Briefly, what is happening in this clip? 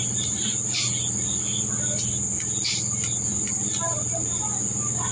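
Crickets chirring steadily at a high pitch.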